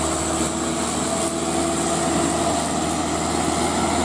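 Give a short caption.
Diesel engine of a sand-laden Mitsubishi Canter dump truck running under load as it climbs a hill.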